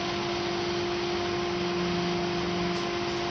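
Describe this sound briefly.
Cooling fans of a desktop PC fitted with an EVGA GeForce GTX 1070 graphics card, running steadily with an even rushing noise and a constant hum.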